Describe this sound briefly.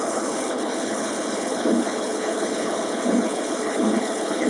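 Computer-simulated steam locomotive sound played through stereo speakers: a steady hum.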